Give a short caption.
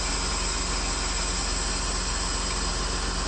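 Truck engine running steadily to power the loader crane's hydraulics, with a steady whine over the engine.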